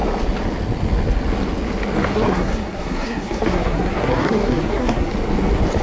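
Wind rushing over a chest-mounted action camera's microphone as a mountain bike rolls down a dirt trail, with a steady low rumble and scattered small clicks and rattles.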